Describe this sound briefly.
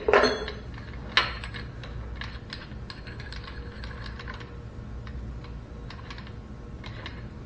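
Steel studs being threaded by hand into T-nuts in a machine table's T-slots: light metallic clicks and ticks.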